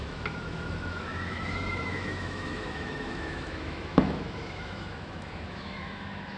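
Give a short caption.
A few sharp metal clicks and knocks of tools worked on an engine block while measuring piston-ring end gap.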